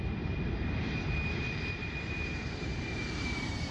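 Stratolaunch's six Pratt & Whitney PW4056 turbofan jet engines at takeoff power as the aircraft rolls and lifts off: a loud, steady rumble under a high whine that slides slightly lower near the end.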